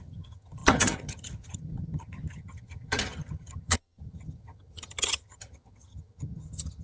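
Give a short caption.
A macaque biting into a walnut and crunching the shell: a string of sharp cracks.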